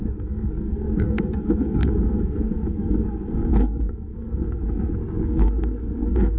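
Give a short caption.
Wind and road rumble on a handlebar-mounted camera as a bicycle rolls along a paved street, broken by sharp clicks and rattles as the mount jolts over bumps.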